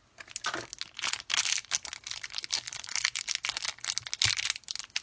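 Packaging being opened by hand: a cardboard toy box pulled apart, then a crinkly plastic blind-bag wrapper crumpled and torn open, in a dense run of irregular crackles.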